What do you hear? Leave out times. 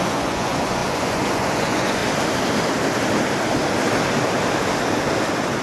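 Sea surf washing over shoreline rocks and boulders, a steady rushing wash.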